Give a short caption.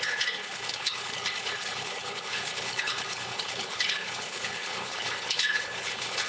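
Small tractor's engine running steadily while a tractor-drawn potato digger lifts soil and potatoes, with a dense rattling clatter from the digger's shaking conveyor.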